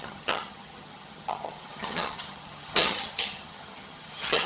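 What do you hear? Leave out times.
Handling noise: a string of light knocks, taps and clatters at irregular intervals as a wooden flute and other things are picked up and moved about beside a chair.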